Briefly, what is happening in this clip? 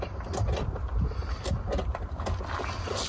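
Scattered light clicks and metal clinks of hand tools and parts as a bolt is worked at from under a car's dashboard, over a low steady rumble.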